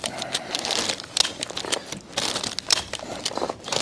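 Plastic sheeting crinkling and rustling in irregular bursts as it is pulled and tucked over the top of a block wall.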